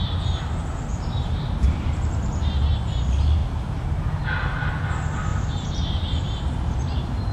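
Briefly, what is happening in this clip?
Wild turkeys calling: a few gobbles from the toms.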